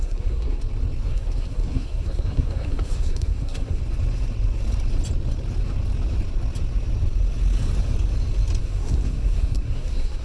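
Steady low rumble of a taxi's engine and tyres heard from inside the cabin while driving, with a few light clicks over it.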